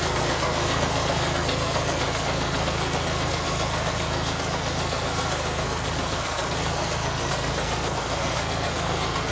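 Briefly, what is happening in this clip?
Air-cooled diesel engine of a 4HYM-1.2 mini combine harvester running steadily as the machine cuts and threshes rice, its engine note under a steady rushing noise.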